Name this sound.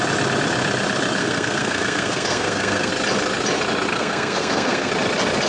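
truck engine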